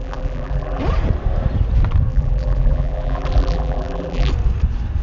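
Scraping and rustling handling noises over a steady low rumble.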